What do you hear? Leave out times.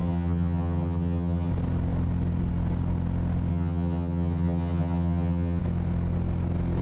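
Engine of a small aircraft running steadily, heard from inside the cabin.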